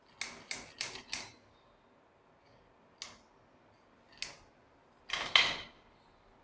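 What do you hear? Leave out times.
Short clicks and clatters of a homemade PCP air gun, a fire-extinguisher tank with a metal rod barrel, being handled.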